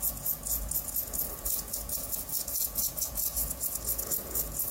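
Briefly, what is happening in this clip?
Toothbrush bristles scrubbing a cat's teeth.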